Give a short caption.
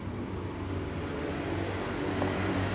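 A motor vehicle engine running steadily with a low, even hum, getting slightly louder, with a few light clicks as the cylinder head and other metal engine parts are handled.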